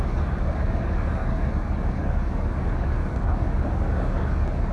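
Harbour ambience: a steady low rumble with a few faint short high notes over it.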